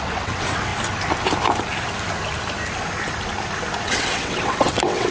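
Shallow river water trickling steadily, with a few short sharp wet clicks from hands handling a large opened freshwater mussel, the loudest about four and a half seconds in.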